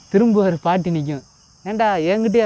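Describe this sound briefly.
A man talking in lively bursts with short pauses, his pitch rising and falling, over a steady high-pitched insect drone.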